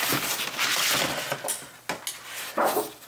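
Cardboard sleeve being slid off a plastic tool case: two stretches of scraping and rustling, with a few light knocks of the case.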